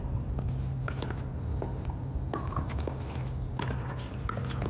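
Pickleball paddles striking the hard plastic ball in a doubles rally: a string of sharp pops at uneven spacing, the loudest about a second in and twice near the end.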